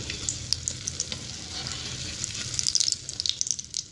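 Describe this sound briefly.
Egg-coated bread pakoras frying in hot oil in a pan.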